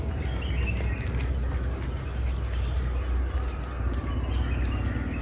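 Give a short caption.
Forest ambience: scattered bird chirps and calls over a steady low rumble.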